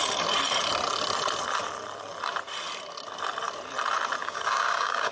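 Tornado lateral reinstatement cutter spinning inside a lined PVC pipe, clattering and grinding in irregular bursts as it breaks up the pipe liner.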